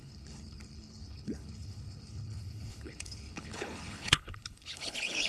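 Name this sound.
fish splash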